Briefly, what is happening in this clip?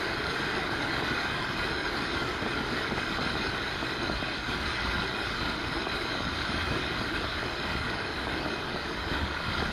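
Wind rushing over the microphone of a camera on a BMW R1200GS motorcycle at highway speed, mixed with the bike's engine and tyre noise.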